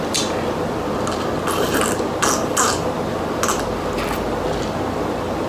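A quiet room with a few faint clicks and short soft noises as a tall glass of michelada is handled.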